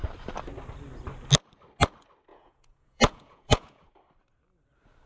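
Semi-automatic pistol fired four times in two quick pairs, the shots about half a second apart within each pair. The shots follow about a second and a half of rough noise.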